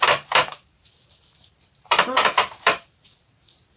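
Sharp plastic and metal clicks and taps from a small watercolour pan being handled against a metal palette tin. They come in two short clusters, one at the start and one about two seconds in.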